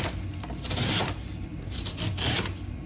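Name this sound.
knife cutting cardboard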